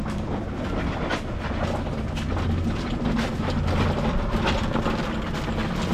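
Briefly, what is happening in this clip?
Calico mother cat purring while her kittens nurse.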